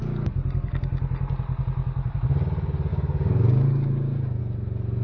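Side-by-side UTV engine running as it drives a dirt trail, heard from inside the open cab. The engine note pulses quickly at first, revs up about two and a half to three and a half seconds in, then settles to a steadier note.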